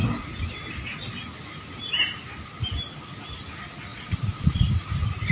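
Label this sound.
songbird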